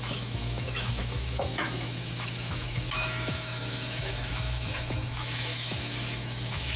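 Butter sizzling as it melts in a hot pot, the sizzle growing brighter and a little louder about three seconds in as a wooden spatula pushes the butter around, with a few light scrapes and taps of the spatula.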